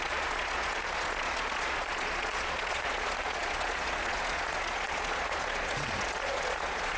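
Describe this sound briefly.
Large audience applauding steadily, many hands clapping without pause.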